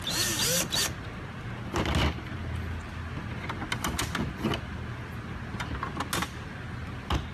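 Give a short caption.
Cover panels of a mini PC's chassis being set in place and pressed down: a few sharp clicks and knocks.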